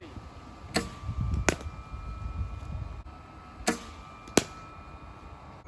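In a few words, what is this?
bowling machine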